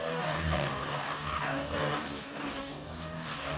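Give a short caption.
Electric Compass 6HV model helicopter's rotors and motor running under hard 3D aerobatics.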